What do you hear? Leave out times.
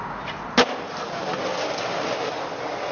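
Skateboard grinding along a ledge.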